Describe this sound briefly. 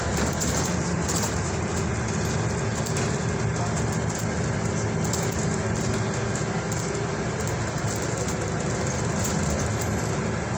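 Interior of a Stagecoach bus on the move: steady engine drone and road noise, with a few light clicks and rattles from the cabin.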